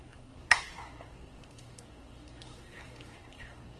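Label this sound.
frying oil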